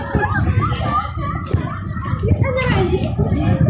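Children's voices, chattering and calling over one another as they play, with two sharp thumps a little under a second apart in the middle.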